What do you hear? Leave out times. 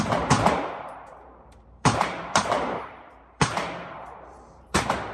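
Gunshots in an indoor shooting range.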